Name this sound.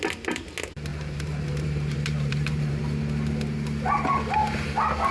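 clicks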